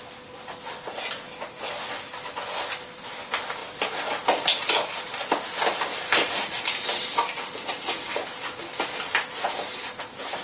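Handling noise from a holstered handgun being shifted along a nylon rigger's belt: an irregular run of scrapes, rustles and soft clicks from the holster, belt and shirt fabric.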